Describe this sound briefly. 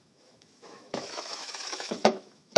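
A short rustle.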